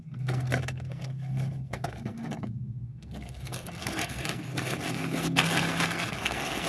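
Paper sandwich wrapper crinkling and rustling as it is folded up by hand. Scattered crackles at first, growing denser and louder after about three seconds.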